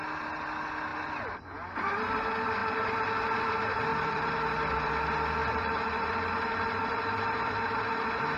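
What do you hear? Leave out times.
LEGO Technic electric motors and their gear trains whining steadily.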